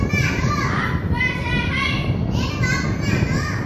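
Children's voices speaking together, reciting short Urdu phrases of about a second each.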